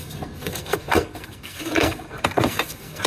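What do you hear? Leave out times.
Plastic cargo-area trim piece of a 2019 Subaru Ascent being pried and worked loose by hand: a series of sharp clicks and knocks, about seven in all.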